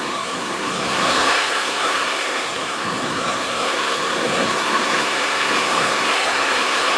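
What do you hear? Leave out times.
Car engine running under the open hood, brought up from idle to a fast idle of about 2,000 RPM and held there to put the battery and charging system under load for a battery load test.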